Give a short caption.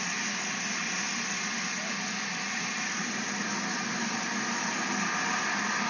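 Standing steam locomotive hissing steam steadily.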